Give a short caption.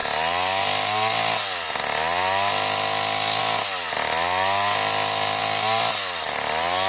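Stihl MS 070 two-stroke chainsaw running at full throttle while cutting lengthwise through a log.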